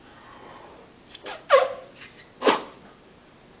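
A man blowing hard into the mouth of a glass milk bottle: a faint rush of breath, then two short, forceful puffs about a second apart, the first with a falling pitch. He is forcing air past a hard-boiled egg lodged in the bottle, raising the pressure inside to push the egg back out.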